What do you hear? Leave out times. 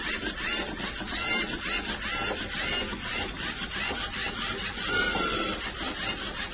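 Lego Mindstorms EV3 robot's electric drive motors and plastic gears whirring as it steers itself along a line, with short whines that rise and fall in pitch as the wheels keep changing speed to correct its course.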